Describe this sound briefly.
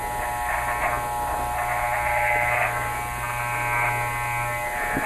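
Electric dog clippers buzzing steadily as they shave a dog's heavy coat.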